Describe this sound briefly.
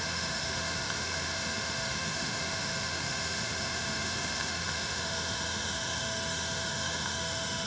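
Small electric pump running steadily, circulating water and air bubbles through a tank.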